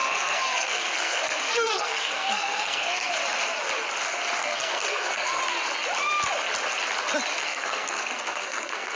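A live audience applauding steadily for several seconds, with scattered shouts and calls rising out of the crowd.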